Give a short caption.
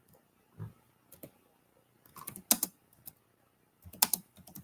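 Typing on a computer keyboard: irregular runs of keystrokes.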